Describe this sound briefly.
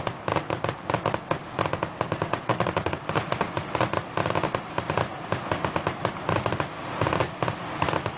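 Aerial fireworks display.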